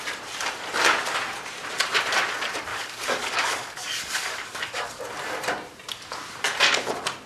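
Rustling and scattered small knocks and clicks from string quartet players settling between pieces, with no instrument playing.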